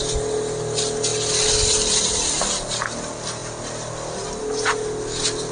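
Twin-motor battery knapsack sprayer running: a steady electric pump hum under the hiss of a water jet from the spray lance. The hiss is louder for about a second near the middle.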